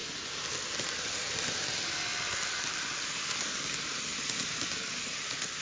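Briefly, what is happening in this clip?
N-gauge model train, a Microace Meitetsu KiHa 8000 series six-car set, running past on TOMIX superelevated track.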